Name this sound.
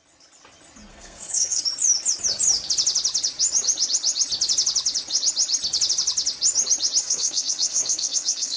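white-eye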